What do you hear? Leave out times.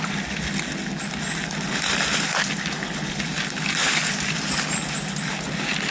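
Pine branches and dry pine needles rustling and crackling as gloved hands push into them and grab them.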